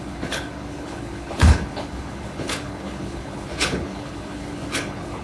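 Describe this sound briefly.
Sushi knife cutting raw spear squid on a wooden cutting board: light, irregular knocks as the blade meets the board.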